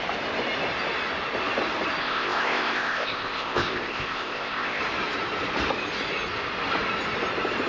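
Freight cars, a covered hopper and tank cars, rolling past close by: a steady rumble of steel wheels on rail, with sharp clacks as wheels cross rail joints, the loudest about halfway through and again two seconds later.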